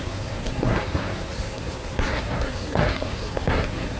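Footsteps of a man walking across a floor, a step about every three-quarters of a second from about a second in, over a steady low hum.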